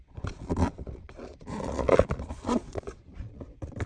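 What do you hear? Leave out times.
Clear plastic bags of small trinkets being handled and packed, crinkling and rustling in irregular bursts, with small hard plastic charms and clips clicking against each other.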